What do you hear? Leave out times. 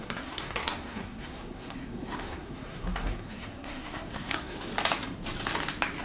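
Sheet of origami paper crinkling and rustling under the fingers as its creases are pinched into mountain and valley folds, with irregular sharp crackles.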